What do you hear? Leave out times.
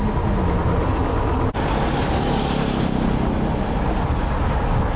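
Motorcycle engine running as the bike rides along.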